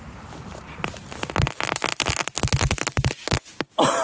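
Three crackling-ball fireworks going off together in dirt: a rapid, irregular string of sharp crackles and pops starts about a second in and lasts a couple of seconds, then stops.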